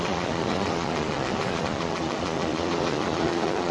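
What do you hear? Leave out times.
Boom crane engine running steadily under a constant rushing noise.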